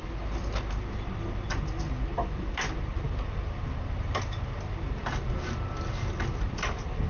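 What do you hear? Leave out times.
Scattered sharp clicks and taps as multimeter probes and a laptop motherboard are handled, over a steady low rumble.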